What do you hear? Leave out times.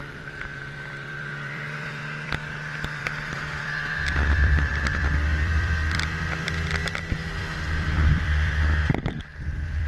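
Snowmobile engine running steadily at speed, its pitch wavering slightly as the throttle changes.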